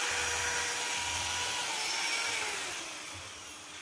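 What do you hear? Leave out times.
Corded electric drill with a rotary brush attachment scrubbing a carpet floor mat.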